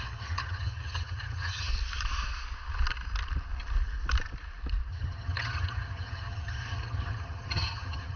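Hockey skate blades scraping and carving on outdoor rink ice, with wind rumbling on a body-worn camera's microphone. Several sharp clicks of a stick on the puck, the loudest about halfway through.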